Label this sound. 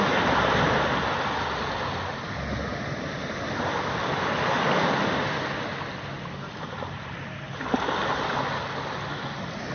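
waves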